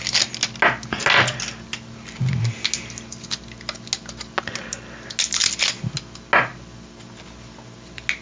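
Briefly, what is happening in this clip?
Plastic shrink wrap being cut with a knife and torn and crinkled off batteries, in several bursts of crackly rustling with scattered small clicks and taps.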